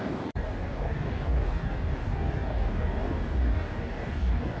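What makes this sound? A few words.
wind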